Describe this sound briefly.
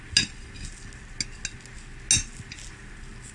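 A soft thump.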